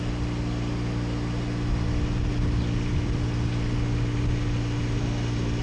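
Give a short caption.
The engine of a tracked spider lift runs steadily, driving the hydraulics as the boom raises the basket.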